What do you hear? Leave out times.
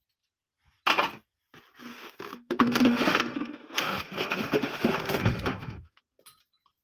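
Rummaging through a pile of scrap: empty plastic bottles crackling and pieces of old iron clanking as they are pushed aside and picked out, in several bursts of clatter with short pauses.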